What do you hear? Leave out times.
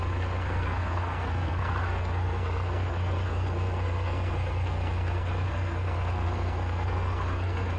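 BMC TM-140 truck's diesel engine idling steadily with a deep, even low rumble.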